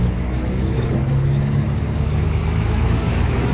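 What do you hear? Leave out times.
Low, steady rumble of a running vehicle engine.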